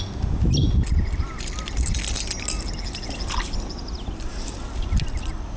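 Birds chirping in short, high calls, with a few sharp clicks and a low thump about half a second in.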